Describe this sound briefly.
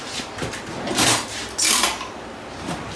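Kitchen handling sounds: a couple of short scrapes.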